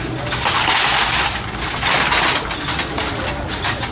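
Wire shopping cart rattling and clanking as a person climbs into it and it is pushed along, with the loudest clatters about a second in and again a second later.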